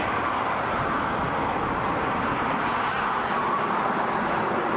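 Jet noise from a formation of about ten Aermacchi MB-339 jet trainers flying overhead: a steady, even rushing roar.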